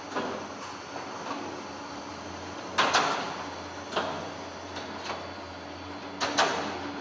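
Hardcover bookbinding machinery running: a steady mechanical hum with irregular sharp clacks and knocks from its moving parts, the two loudest about three seconds apart.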